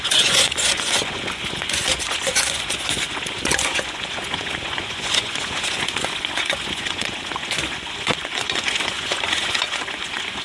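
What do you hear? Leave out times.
Wood campfire crackling with frequent sharp pops over a steady sizzling hiss from a cast-iron pot of stew simmering in the coals.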